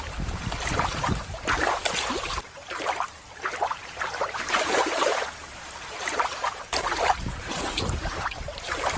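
Shallow water lapping at a rocky shore with wind buffeting the microphone, dropping quieter for a few seconds in the middle.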